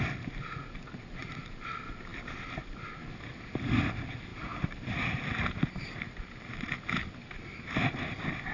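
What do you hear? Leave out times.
Skis swishing through deep powder snow in uneven rhythmic strides.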